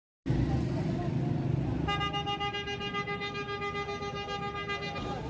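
A vehicle horn held on one steady note for about three seconds, starting about one and a half seconds in, over street noise.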